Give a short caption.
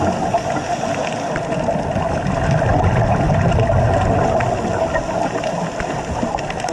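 Underwater ambient noise heard through a waterproof camera housing.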